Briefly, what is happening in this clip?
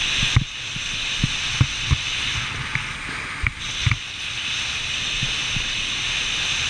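Snowboard sliding and carving on packed groomed snow: a steady hiss of the board scraping the snow, mixed with wind on the microphone.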